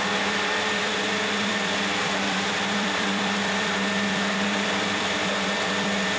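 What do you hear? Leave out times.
RC Aerodyne MD 500E scale model helicopter running on its skids, its motor and rotor giving a steady whine whose pitch eases slightly lower.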